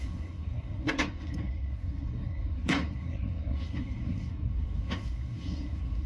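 Rubber cush-drive damper blocks being worked out of a 1968 Honda CT90 rear wheel hub by hand, with a few light clicks just over half a second in and one sharp knock about two and a half seconds in, over a steady low rumble.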